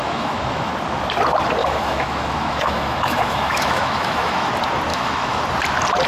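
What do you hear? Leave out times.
Kayak paddle strokes: the blade dipping and pulling, with irregular small splashes and drips of water.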